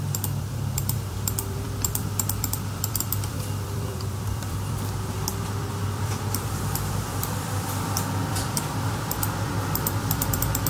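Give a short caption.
Irregular clicking from a computer keyboard and mouse being worked, over a steady low hum.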